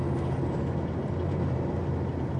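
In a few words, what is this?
bus engine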